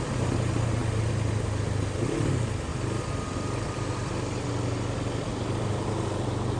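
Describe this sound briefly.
Honda CBF500 motorcycle's parallel-twin engine running at low speed in traffic, with road and wind noise.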